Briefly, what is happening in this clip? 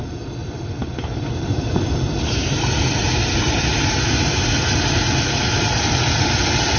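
Marinated sliced beef and onions sizzling in a frying pan.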